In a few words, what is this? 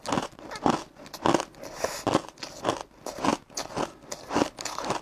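ice chewing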